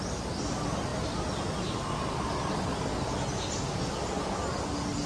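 Steady outdoor background noise with faint, scattered high chirps. A thin low hum sets in about four and a half seconds in.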